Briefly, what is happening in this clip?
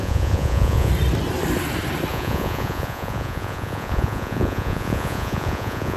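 Street traffic, mostly motorbikes and cars passing.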